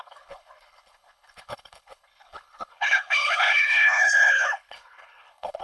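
Rooster crowing once, about three seconds in: one loud held call lasting under two seconds that drops slightly in pitch at its end.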